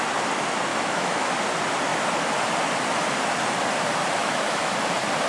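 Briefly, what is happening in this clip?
Mountain river in spate rushing through whitewater rapids over rocks, a steady rush of water, swollen by heavy recent rain.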